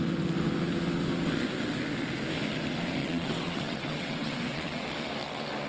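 A pack of dirt-track racing motorcycles running together, their engines making a loud, dense drone.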